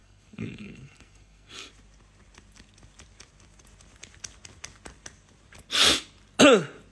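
A man sneezes once, about six seconds in: a sharp noisy intake and then a loud burst that falls in pitch. Before it comes a short murmur and faint scattered clicks.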